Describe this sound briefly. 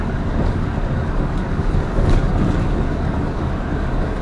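Truck engine droning and tyres rumbling, heard from inside the cab while cruising on a motorway.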